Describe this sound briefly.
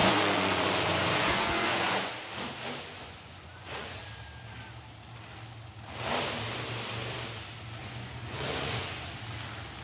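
Monster truck engines revving hard and accelerating, the pitch climbing and falling with the throttle in repeated surges.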